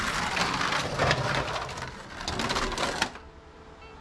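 Two GUDI brick-built toy race cars rolling down a race track, their plastic wheels and bodies rattling and clattering loudly. The clatter stops fairly suddenly about three seconds in.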